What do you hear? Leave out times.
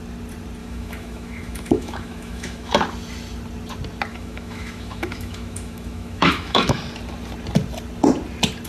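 A plastic bottle of white glue being squeezed over a bowl.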